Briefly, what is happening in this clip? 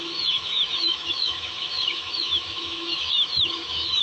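A large flock of young chicken chicks peeping nonstop, with many short, high, falling calls overlapping each other.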